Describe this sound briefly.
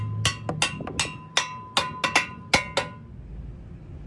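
Hand hammer striking the steel pin and brackets of a tractor front-blade mount.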